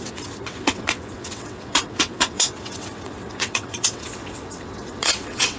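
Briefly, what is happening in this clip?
Chef's knife cutting through a whole red snapper's bones on a wooden cutting board.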